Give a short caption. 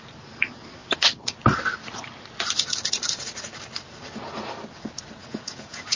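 A Distress Crayon scraped on its side across cardstock: intermittent bursts of dry, scratchy strokes with a few light taps.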